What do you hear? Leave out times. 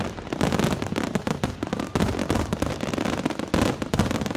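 Aerial fireworks.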